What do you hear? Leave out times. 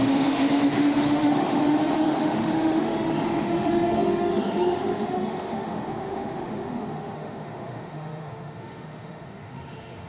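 Keihan 8000 series limited-express train pulling out and accelerating: wheels rumbling, with motor whine rising steadily in pitch.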